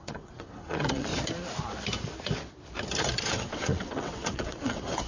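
Irregular clicks, knocks and rattles of gear being handled in an aluminium canoe, growing busier about halfway through.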